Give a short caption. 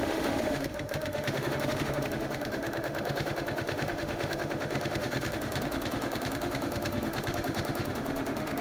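Electric sewing machine running at a steady speed, its needle stitching in a fast even rhythm while top-stitching along a fabric edge.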